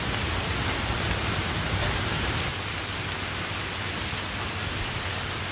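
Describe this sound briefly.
Steady rain falling on tall grass and a leafy tree, with scattered close drops ticking.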